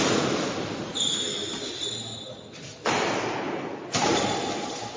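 Badminton rally: five sharp racket-on-shuttlecock hits, roughly a second apart, each ringing out in the reverberant hall. A brief high squeal comes about a second in.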